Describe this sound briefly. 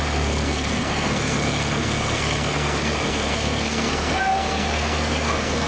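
Narrow-gauge diesel locomotive running with a steady low engine drone as it hauls the carriage along.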